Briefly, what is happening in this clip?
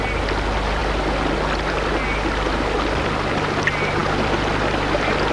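Shallow stream flowing over rocks, a steady, even rush of water, with a few faint short ticks scattered through it.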